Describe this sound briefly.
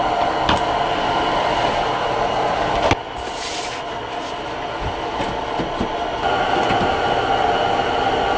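Hand-tool work on wood and plastic drain pipe.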